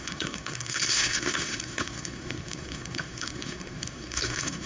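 Plastic packaging crinkling in short, scattered bursts, with light clicks of small plastic pieces being handled as the parts of a boxed figure are unwrapped.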